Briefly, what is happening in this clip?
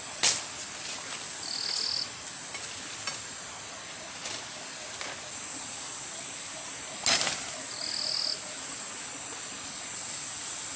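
Steady high-pitched drone of crickets or similar insects in forest undergrowth. A few sharp knocks stand over it.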